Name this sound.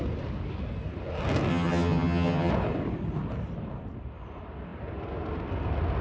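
jet engine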